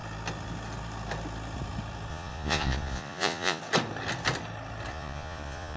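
Yanmar ViO70 mini excavator's diesel engine running steadily as it digs. A quick run of sharp knocks comes from the bucket working the soil about two and a half to four and a half seconds in.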